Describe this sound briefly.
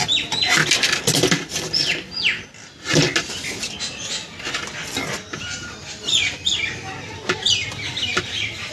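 Thin aluminium wire being bent, twisted and cut by hand with pliers and scissors as small wire rings are bound onto a wire frame: irregular clusters of sharp clicks, snips and scraping of metal.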